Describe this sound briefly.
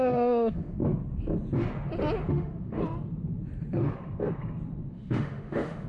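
High voices calling out and chattering with no clear words.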